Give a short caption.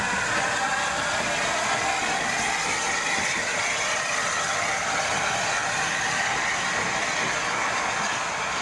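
Saddle-tank steam locomotive letting off steam: a loud, steady hiss throughout.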